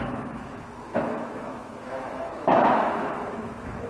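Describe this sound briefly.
Padel rally.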